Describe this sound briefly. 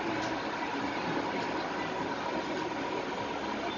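Glass-bottom boat's engine running, heard from inside the hull as a steady, even drone with a thin steady whine above it.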